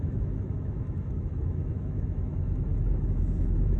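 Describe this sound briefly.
Steady low rumble of a semi truck's engine and tyres on a snow-covered road, heard from inside the cab.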